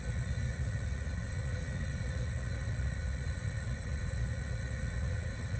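Gas torch burning at full flame: a steady rushing noise with a low rumble and a few faint steady tones over it.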